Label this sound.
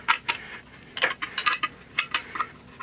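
ratchet wrench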